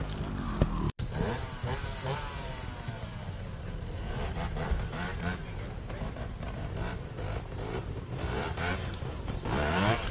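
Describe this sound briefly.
Trials motorcycle engines revving in repeated throttle blips as the bikes pick their way over rocks, the pitch rising and falling several times, busiest in two stretches.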